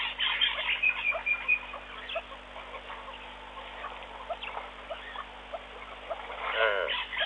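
Many short chirps and calls of small wild animals, birds and frogs, with a thin whistled trill about a second in and a louder call with stacked tones near the end. A steady low hum runs underneath.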